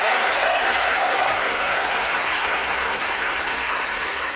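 Audience applauding, with a brief pitched call over the clapping near the start. The applause slowly fades.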